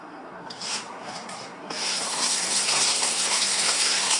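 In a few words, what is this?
water tap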